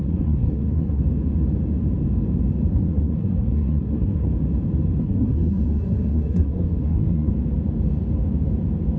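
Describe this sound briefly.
Steady low rumble of jet airliner cabin noise from the engines and airflow, with a few faint ticks.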